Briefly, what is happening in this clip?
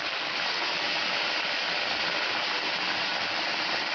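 Murukku dough spirals deep-frying in hot oil: a steady sizzle with dense bubbling.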